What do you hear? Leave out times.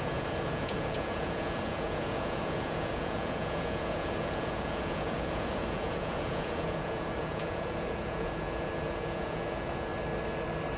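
Cessna Caravan seaplane's Pratt & Whitney PT6A turboprop engine and propeller running steadily at low power while taxiing on the water, heard inside the cockpit as a constant drone with a high steady whine.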